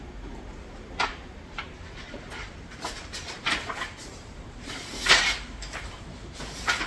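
A handful of short, soft rustling and scraping handling noises, the loudest about five seconds in and a quick pair near the end, over a faint steady low hum.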